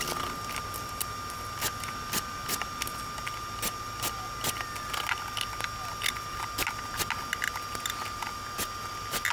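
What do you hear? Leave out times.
Scattered light clicks and knocks of hand tools and cabinet hinge hardware being handled while kitchen cabinet doors are refitted, over a faint steady high-pitched whine.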